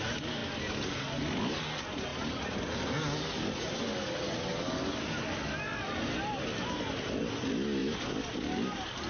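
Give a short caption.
Two-stroke enduro motorcycle engine heard close up, revving up and down without pause as the bike is ridden hard over rocks.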